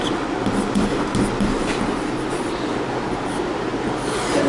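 Chalk writing on a chalkboard: a few sharp taps in the first couple of seconds as strokes are started, then a longer scrape a little after four seconds in.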